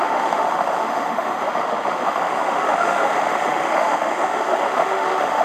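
Liebherr PR 736 crawler dozer's diesel engine running steadily as it tows a loaded Caterpillar TS180 scraper through heavy ground.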